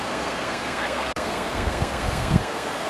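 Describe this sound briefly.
Steady rushing noise.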